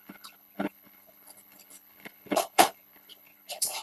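Small metal tools and parts clicking against an opened laptop's chassis during reassembly: two sharp clicks a little past halfway through, then a softer pair near the end, over a faint steady low hum.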